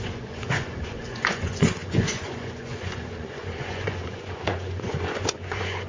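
A dog mouthing and chewing a small dry biscuit treat: a few short, scattered crunches and clicks with gaps between them.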